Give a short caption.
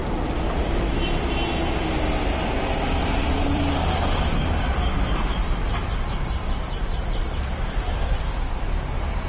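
Road traffic.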